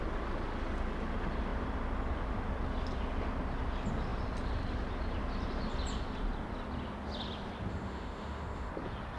Soundscapes > Nature
Calm subberbs, Poland. Zoom H5 Studio doesn't have dedicated windscreen yet so it's not the best recording but it has some good moments. You can find some airplane here (#3:30) or fast motorbike in distant (from #12:55 to #14:32)